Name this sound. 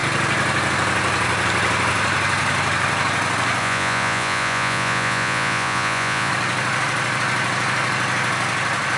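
motorcycle engine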